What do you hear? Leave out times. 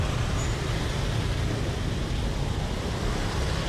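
Road traffic driving past: motorbikes and a small pickup truck, a steady mix of engine and tyre noise with a low rumble.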